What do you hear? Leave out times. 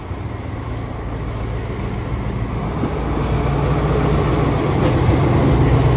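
Diesel shunting locomotive's engine running and growing steadily louder as it works.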